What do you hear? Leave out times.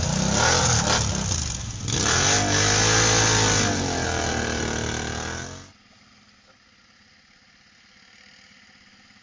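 Quad (ATV) engine revving hard.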